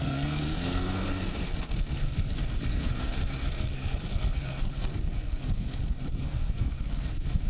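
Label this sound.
motorcycle engine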